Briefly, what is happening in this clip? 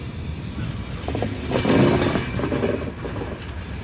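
Shinkansen bullet train pulling into the platform, its motor whine falling slowly in pitch over a rolling rumble as it slows.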